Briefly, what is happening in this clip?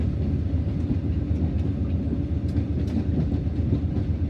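BB 60000 diesel locomotive under way, its engine running at a steady drone together with the rumble of the train rolling on the track. A few faint clicks come through now and then.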